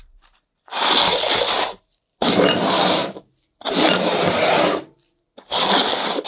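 Paper cups and a steel flashlight reflector shell being slid across a wooden workbench: four scraping slides of about a second each with short gaps between, after a sharp knock at the very start.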